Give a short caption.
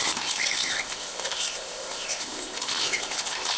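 Homemade drill press boring into a steel plate with a twist drill bit: a faint motor hum that wavers in pitch under the feed, with scattered clicks and scrapes from the cutting.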